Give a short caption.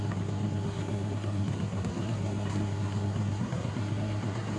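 A vehicle engine idling while stopped.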